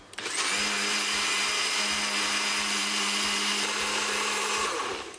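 NutriBullet personal blender running, blending a cream sauce. It starts suddenly about half a second in with a steady, loud whirr and hum that holds one pitch, then winds down near the end.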